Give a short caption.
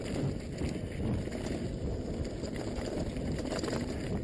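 Mountain bike ridden fast over a rough dirt trail, heard through a sunglasses camera's built-in microphone: heavy wind buffeting on the microphone with tyre rumble and rattling knocks from the bike over the bumps.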